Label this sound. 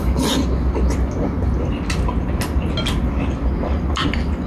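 eating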